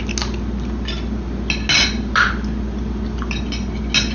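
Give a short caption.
Snow crab legs being cracked and picked apart by hand: scattered sharp cracks and clicks of shell.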